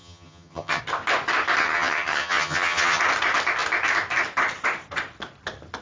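People clapping, starting about half a second in and dying away near the end.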